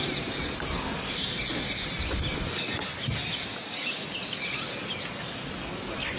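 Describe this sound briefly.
Small birds chirping and twittering.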